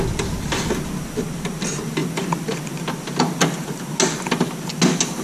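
Light plastic clicks and knocks as the black plastic memory air-channel bracket of a Dell Precision T7910 workstation is fitted back onto the metal fan frame, with a few sharper clicks in the second half.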